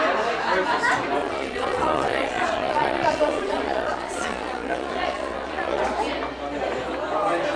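Many people talking at once in a large room: the indistinct, overlapping chatter of a crowd of guests greeting one another, with no single voice standing out.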